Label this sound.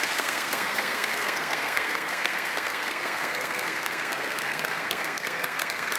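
crowd applause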